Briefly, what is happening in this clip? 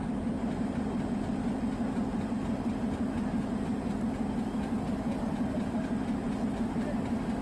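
Passenger train coaches rolling past with a steady low rumble.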